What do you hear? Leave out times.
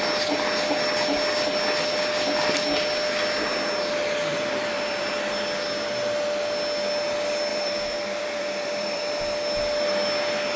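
INGCO 2000 W multi-cyclone canister vacuum cleaner running steadily at full suction. The motor holds one steady whine over the rush of air through the nozzle.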